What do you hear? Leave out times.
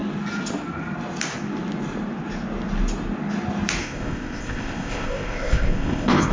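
Curved grooming scissors snipping the fringe along the edge of a cocker spaniel's ear.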